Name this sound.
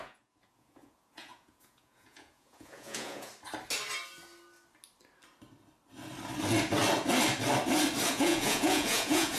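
hand saw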